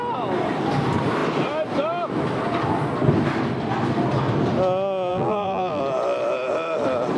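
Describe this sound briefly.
Riders on a spinning roller coaster yelling and shrieking.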